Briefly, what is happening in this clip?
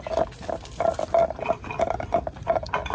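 A dog eating from a metal bowl.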